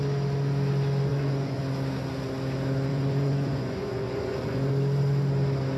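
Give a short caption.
John Deere 6125R tractor running under load, driving a Vermeer CPX 9000 bale processor that grinds cornstalks and blows them out of its discharge chute. A steady, loud machine drone whose pitch dips slightly now and then, over a constant rushing noise of material being thrown.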